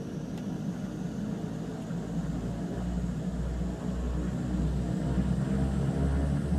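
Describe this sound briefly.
Twin Otter turboprop engines (Pratt & Whitney PT6A-27s) heard from inside the cabin.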